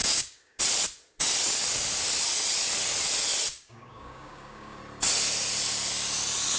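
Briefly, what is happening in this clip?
Gravity-feed air spray gun hissing as it sprays thinned paint: three short trigger bursts.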